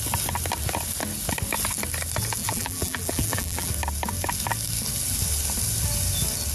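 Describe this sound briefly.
Diced onion and garlic sizzling in hot oil in a stainless steel pot, the hiss starting as they are tipped in and going on steadily with many small crackling pops.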